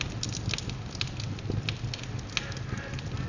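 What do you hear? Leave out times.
Wood logs burning in an open fireplace, crackling with frequent sharp pops and snaps over a steady low background.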